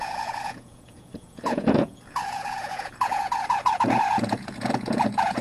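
High-pitched whine of a small electric rotary polishing tool, running in short bursts and then wavering rapidly several times a second from about three seconds in.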